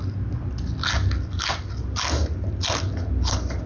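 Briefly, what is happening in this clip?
Close-up crunching and chewing of raw crisp vegetables, cos lettuce leaves and shredded green papaya salad.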